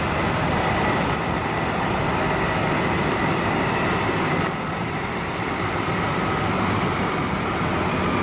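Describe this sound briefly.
Diesel engines of a John Deere 7450i forage harvester chopping maize and a John Deere 7250R tractor running steadily under load, with a faint high whine, as the tractor pulls a full silage trailer away.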